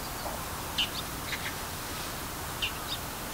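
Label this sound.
bird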